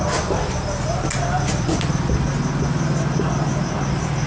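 A cricket chirping in a high, evenly pulsing rhythm over a low steady hum, with one sharp click a little over a second in. Faint scratching of a marker writing on a whiteboard.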